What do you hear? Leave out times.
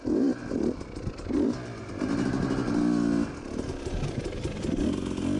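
KTM dirt bike engine revving, rising and falling in pitch with the throttle as the bike climbs a rocky creek bed under load, with the odd clatter of rock.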